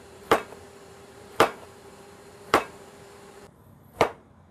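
Cleaver slicing through a block of homemade tempeh and striking the cutting board: four sharp knocks about a second apart.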